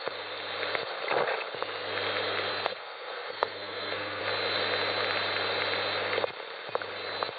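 Malahit DSP shortwave receiver being tuned across the 3 MHz AM band: steady band hiss and static, with a low hum of AM carriers that cuts in and out several times as the knob is turned, and a few faint ticks.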